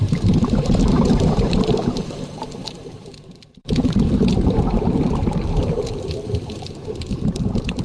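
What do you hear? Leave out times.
Underwater sound of a scuba diver's regulator breathing.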